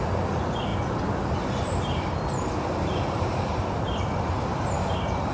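Outdoor ambience: a steady low background rumble with small birds chirping, a dozen or so short, quick, falling chirps scattered throughout.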